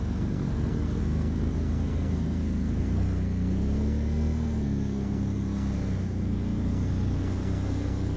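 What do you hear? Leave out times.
Kawasaki KVF 750 Brute Force ATV's V-twin engine running while riding a muddy trail, heard from the rider's seat, its pitch rising and falling repeatedly with the throttle.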